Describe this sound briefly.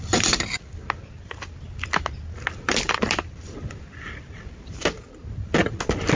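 Metal brackets, a plastic cable drag chain and a metal power-supply box from a laser engraver kit being handled and set down on a wooden tabletop. Scattered clicks, knocks and short rattles come at irregular moments.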